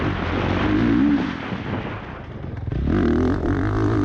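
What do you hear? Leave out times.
Honda CRF450RX's 450cc single-cylinder four-stroke engine revving hard, its pitch rising and falling again and again as the rider shifts and works the throttle at race pace, with wind rushing over the bike-mounted microphone. The revs drop off briefly several times where the throttle is chopped.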